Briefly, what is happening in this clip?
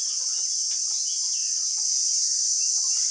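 Steady high-pitched insect drone, with many short bird chirps and clucking calls over it.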